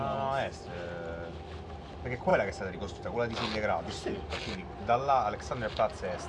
Ackerstraße, Wedding, Berlin, Deutschland - Berlin Wall Memorial, Ackerstraße, Berlin - Italian tourists enjoying a panoramic view on Berlin
Berlin Wall Memorial, Ackerstraße, Berlin - Italian tourists enjoying a panoramic view on Berlin.
[I used an MD recorder with binaural microphones Soundman OKM II AVPOP A3]
Berlin, Deutschland, European Union, 2 April, ~16:00